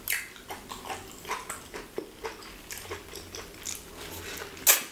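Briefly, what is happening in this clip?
Close-miked messy eating of a whole ripe mango: biting into the juicy flesh, sucking and chewing.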